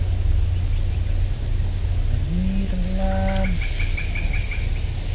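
Forest-edge ambience: a steady high insect drone, with quick runs of repeated bird chirps. About two and a half seconds in comes a single low drawn-out animal call lasting about a second.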